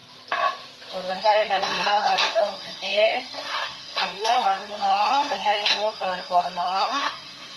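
Metal spatula stirring sliced onions and spices frying in hot oil in a pot: repeated scraping strokes against the pan with a few sharp clinks, over sizzling oil. The stirring starts about a second in.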